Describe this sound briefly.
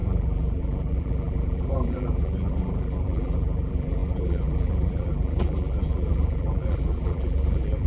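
London double-decker bus engine idling while the bus stands in a traffic queue, a steady low rumble and vibration heard from the upper deck.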